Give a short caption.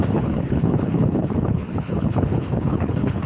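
Loud wind buffeting a microphone held out of a moving passenger train, over the running noise of the train on the track.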